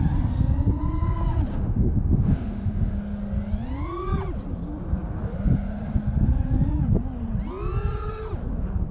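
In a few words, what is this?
drone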